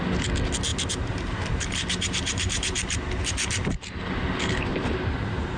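Socket wrench ratchet clicking rapidly and evenly, about seven or eight clicks a second, while loosening the bolts of the sacrificial anode cover on a Yamaha HPDI 250 outboard's cylinder head. The clicking stops suddenly about four seconds in, leaving a steady low background hum.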